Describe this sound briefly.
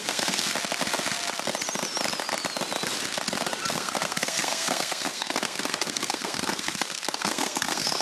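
Consumer fireworks going off in a long, dense barrage of crackling and popping.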